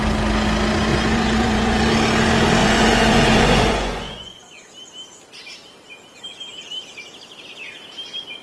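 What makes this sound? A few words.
truck engine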